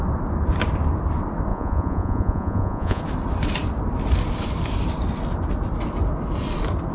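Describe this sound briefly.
Soft rustling and scraping of hands working potting soil and handling plastic seed trays.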